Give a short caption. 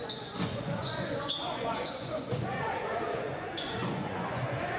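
Indoor basketball game: a ball bouncing on a hardwood gym floor among players' and spectators' voices, all echoing in a large gymnasium.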